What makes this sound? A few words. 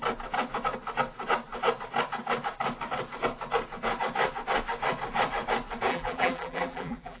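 scratch stylus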